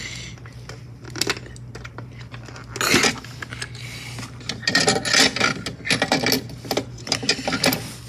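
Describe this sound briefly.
Hands handling a plastic toy washing machine and tearing its cardboard box.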